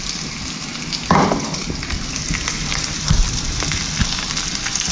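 Breaded bar jack fillets sizzling in hot oil in a frying pan, a steady hiss with scattered crackles. A sharp clack about a second in and a lighter knock near three seconds in stand out above the sizzle.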